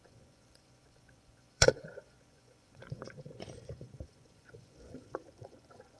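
Muffled underwater sound from a diver's camera and gear on a night dive: one sharp click or knock about one and a half seconds in, the loudest moment, then scattered small knocks and rustles.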